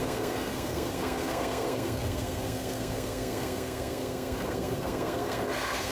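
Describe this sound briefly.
Dog grooming blower running steadily: a loud rush of air with a steady motor hum underneath, swelling and easing as the nozzle is moved over the dog's coat to blow the water out of it.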